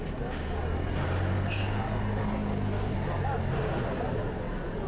from/behind window, Novigrad, Croatia - summer morning, trumpet
high summer, bright lights ... below the window murmur of people at the cafe and restaurant, trumpet comes from one of the sealing boats